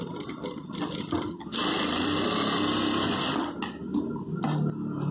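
Industrial sewing machine stitching in one short run: it starts sharply about one and a half seconds in, runs steadily for just under two seconds and stops with a click. A few quieter clicks come before and after, and a low hum comes in near the end.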